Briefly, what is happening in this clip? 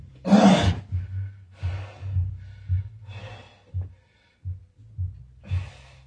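A man breathing hard while doing dumbbell bench presses.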